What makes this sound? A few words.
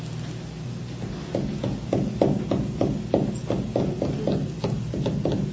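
tapping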